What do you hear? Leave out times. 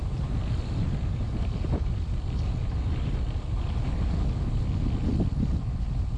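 Heavy wind buffeting on the camera microphone while riding a bicycle along a chip-sealed gravel road, with tyres crackling over loose stones.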